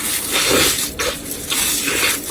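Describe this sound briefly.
Close-miked wet chewing and lip smacking of soft braised pork belly: irregular squelchy mouth sounds, over a steady low hum.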